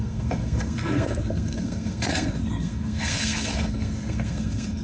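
Steady low hum with handling noises: a sharp click a little over one and a half seconds in and short bursts of rustling.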